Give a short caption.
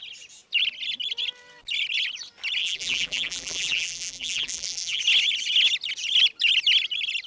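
A flock of budgerigars chirping in quick, short calls.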